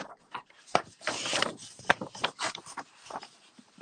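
A sheet of grid paper being handled and slid across a desk: a rustling rub a little over a second in, among several small clicks and knocks.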